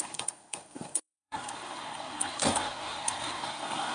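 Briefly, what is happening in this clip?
A run of sharp knocks and cracks with rustling and handling noise between them, in short stretches cut apart by brief silences. The loudest cracks fit kindling being split on a wooden chopping block.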